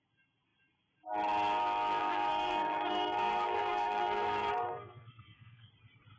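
Locomotive air horn sounding one long, loud blast of about three and a half seconds, a chord of several notes, for the grade crossing as the train approaches. When the horn cuts off, the low rumble of the oncoming train follows. Before the horn the crossing bell dings faintly.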